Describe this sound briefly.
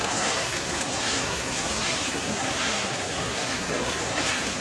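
Shaking table running: the drive head and motor hum steadily while washing water pours and rushes over the fiberglass deck, with faint irregular ticks in the rush.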